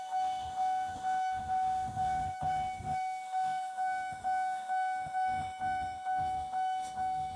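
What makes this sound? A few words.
crossing bell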